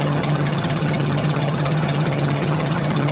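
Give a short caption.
1957 Ford Powermaster 841 tractor's four-cylinder gasoline engine idling steadily just after starting, running on a little choke.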